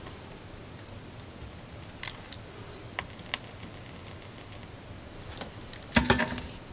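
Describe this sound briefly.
Scattered light clicks and taps from handling a small amplifier board and soldering iron while speaker wires are soldered on.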